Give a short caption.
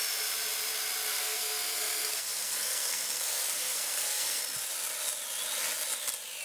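Corded electric chainsaw cutting through a log.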